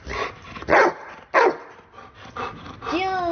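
Yellow Labrador retriever barking on cue when told to speak and say thank you: two loud single barks about half a second apart, around half a second in, with a few softer ones after.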